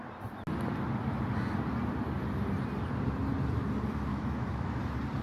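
Steady rumbling noise of road traffic, which steps up louder abruptly about half a second in.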